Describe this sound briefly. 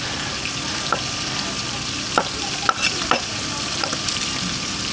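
A cleaver chopping shallots on a thick round wooden chopping block.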